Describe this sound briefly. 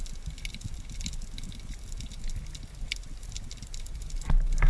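Underwater sound picked up through a camera housing.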